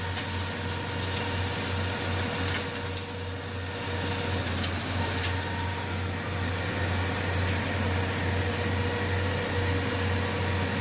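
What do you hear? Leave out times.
New Holland TVT155 tractor's diesel engine running steadily under load, driving a Maxer forestry mulcher whose rotor keeps up a steady whine, with a few knocks as it shreds brush.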